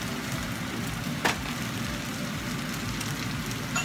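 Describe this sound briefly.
Chicken pieces in a brown sauce sizzling steadily in a nonstick saucepan on the stove.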